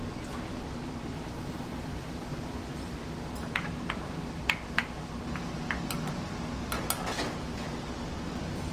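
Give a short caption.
Clatter of dishes and utensils: scattered sharp clinks and knocks over a steady low hum.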